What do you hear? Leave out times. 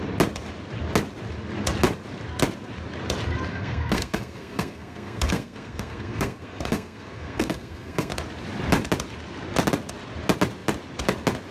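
Aerial firework shells bursting in quick succession.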